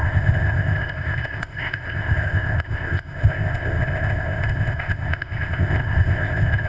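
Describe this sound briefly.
Off-road buggy driving down a rough dirt trail: its engine runs steadily under a heavy low rumble, with a few short knocks as it goes.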